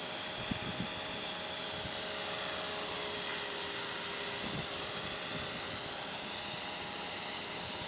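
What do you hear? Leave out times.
Align T-Rex 500 electric RC helicopter flying: a steady high motor whine, with the rotor's tones slowly rising and falling as it moves about. The helicopter has a sticker on its main blades that gives it a funny sound.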